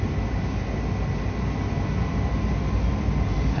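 Steady low background rumble with a faint, thin high tone running through it.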